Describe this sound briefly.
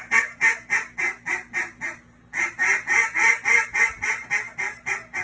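JJ Lares T1 duck call blown in a calling-contest routine.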